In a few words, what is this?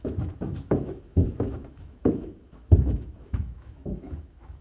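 footsteps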